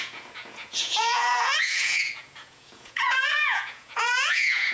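A baby boy laughing in three high-pitched bouts of about a second each, with short pauses between.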